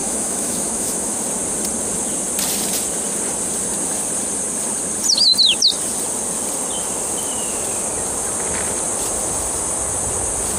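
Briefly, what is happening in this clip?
Steady high-pitched insect drone.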